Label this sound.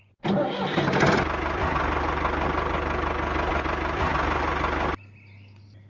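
engine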